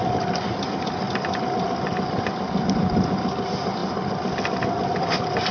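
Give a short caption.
A small boat's engine idling steadily with one even hum throughout, with scattered light clicks and knocks from gear being handled in the boat.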